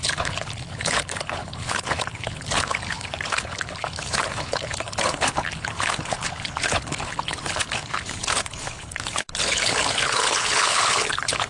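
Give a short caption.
Raw pork large intestines being squeezed and rubbed by hand with flour and water in a plastic basin to clean them, giving a run of wet squelching and sloshing.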